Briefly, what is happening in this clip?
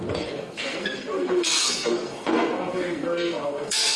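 Swords striking shields in sword-and-shield sparring: about six sharp cracks and bangs at irregular intervals, each ringing briefly and echoing in a large hall.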